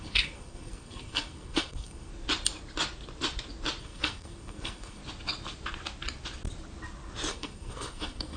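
A person chewing food, faint, with irregular soft wet clicks and smacks of the mouth.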